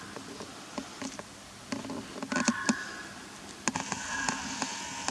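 Fox howling: a brief call at the start, then a longer, drawn-out, slightly wavering call from about three and a half seconds in. A few sharp clicks come around the middle.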